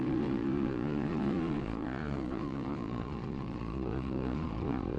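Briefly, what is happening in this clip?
Dirt bike engine at race pace, heard from a camera on the bike or rider, its revs rising and falling again and again as the rider works the throttle and shifts.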